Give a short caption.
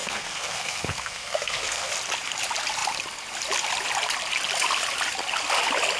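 Feet wading and splashing through a shallow, running creek, with many small splashes over the flowing water.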